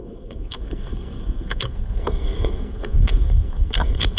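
Handling noise from a shotgun with a camera clamped to its barrel: scattered sharp clicks and knocks, growing busier and louder in the last second and a half.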